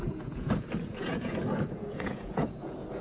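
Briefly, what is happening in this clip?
1/10-scale RC rock crawler on an MST CFX chassis working over rocks: tyres and chassis clunking and scraping on stones, with loose gravel crunching. Irregular knocks throughout.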